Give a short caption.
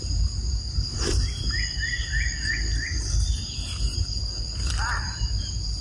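Steady high-pitched insect drone.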